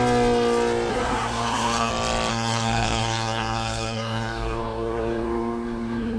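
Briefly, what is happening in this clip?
Saito FG-57TS twin-cylinder four-stroke petrol engine and propeller of a flying aerobatic model plane, running steadily at high throttle.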